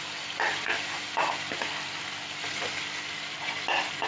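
Okra and tomatoes frying in hot coconut oil in a non-stick pan, sizzling steadily as a thick masala paste is spooned in to be fried. Several sharp clicks of the spoon tapping against the spatula and pan, two in the first second or so, and more near the end.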